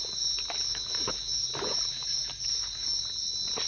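A steady, high-pitched chorus of night insects such as crickets, with irregular crunches and rustles of footsteps through leaf litter and undergrowth.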